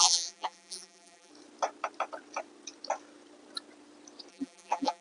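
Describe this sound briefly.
Close-up eating sounds: rice noodle soup being slurped and chewed, in clusters of short wet mouth smacks and clicks.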